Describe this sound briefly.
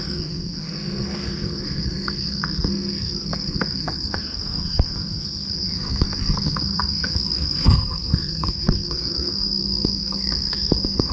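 Woodland insects, crickets and katydids, keep up a steady high drone.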